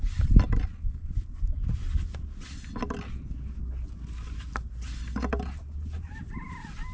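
Chickens clucking, with a few short, sharp knocks in between and a pitched call near the end.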